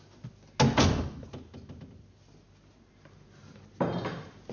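A door being shut with a slam: two heavy knocks in quick succession about a second in. A softer, shorter rushing noise follows about four seconds in.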